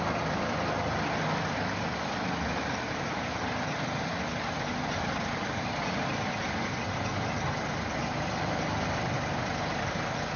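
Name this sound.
truck engine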